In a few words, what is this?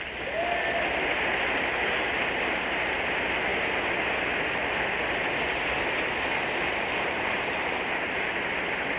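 applause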